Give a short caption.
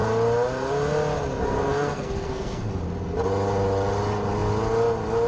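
Cosworth engine of a Fiesta Proto off-road racer, heard from the cockpit, revving hard.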